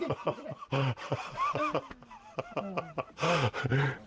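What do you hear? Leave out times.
A person laughing in a string of short bursts, with breathy gasps between them.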